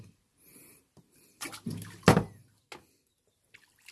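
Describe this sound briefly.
Knocks and clatter of gear being handled around an open deck hatch on a fishing boat.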